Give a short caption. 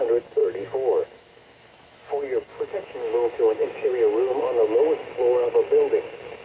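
A Midland weather alert radio's small speaker plays the NOAA Weather Radio broadcast voice reading out a severe thunderstorm warning. It comes in phrases broken by short pauses, and the sound is thin and narrow.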